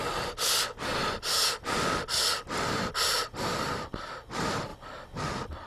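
Instant jjamppong ramen noodles being slurped from a bowl in a run of short, hissy sucks, about two a second.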